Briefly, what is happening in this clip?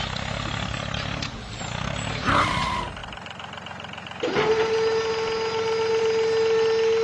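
Tractor engine running steadily.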